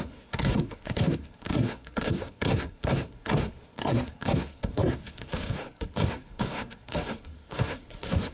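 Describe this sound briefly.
Kitchen knife slicing a green onion on a TPU cutting board, a mix of soft rubber and hard plastic.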